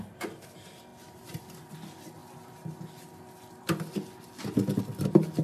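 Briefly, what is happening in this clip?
Damp paper towel wiping and rubbing over the microwave oven's door and interior surfaces, giving soft intermittent scuffing sounds.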